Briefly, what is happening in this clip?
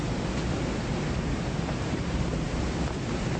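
Waterfall close by: a steady, loud rush of falling water.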